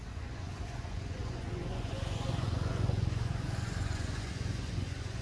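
A motor vehicle's low engine rumble. It swells about two and a half seconds in and then eases off, like a vehicle passing.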